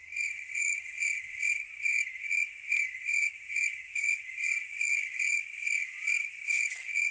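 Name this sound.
cricket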